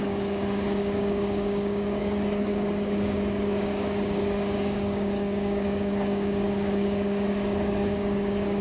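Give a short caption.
CAT 336D2 crawler excavator's diesel engine and hydraulics running steadily as it tracks slowly. The hum holds an even pitch throughout.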